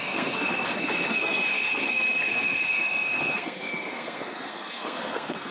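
Street traffic and road noise heard from a moving bicycle: a steady hiss of wind and tyres with light rattles. A steady high tone slides lower about three and a half seconds in, and there is a short loud knock at the very end.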